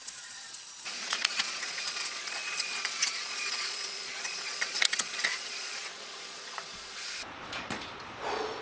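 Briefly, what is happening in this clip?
Hand woodworking tools cutting walnut.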